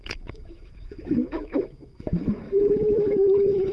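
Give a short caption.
Muffled underwater pool sounds, heard below the surface: scattered knocks, bubbling and gurgles as swimmers move and breathe out underwater.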